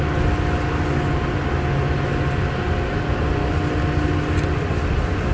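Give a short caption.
Steady mechanical drone of an aircraft in flight: a low rumble under several steady hum tones.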